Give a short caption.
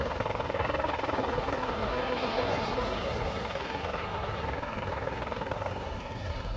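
Eurocopter EC130B4 helicopter hovering and flying off: steady turbine whine with rotor and Fenestron ducted tail-rotor noise.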